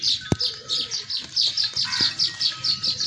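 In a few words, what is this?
bird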